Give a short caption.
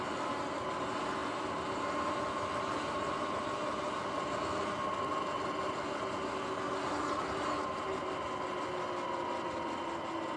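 Sur-Ron X electric dirt bike under way: the whine of its electric motor and drive, its pitch rising and falling gently with speed, over a steady rush of wind and tyre noise.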